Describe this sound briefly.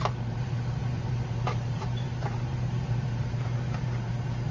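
A steady low mechanical hum, with three faint soft squelches from hands working green chillies through thick batter.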